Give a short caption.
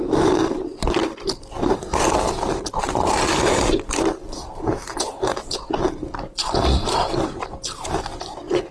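A person biting and chewing a frosted, icy food close to the microphone: a dense, irregular run of crisp crunches with brief pauses.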